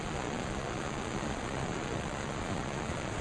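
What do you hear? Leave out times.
Whitewater of a fast mountain stream rushing over boulders and pouring over a rocky ledge: a loud, steady rush that does not change throughout.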